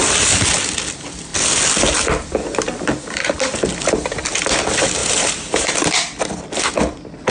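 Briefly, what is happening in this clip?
Irregular crinkling and rustling of a plastic carrier bag, a cardboard takeout box and aluminium foil, handled and opened by hand.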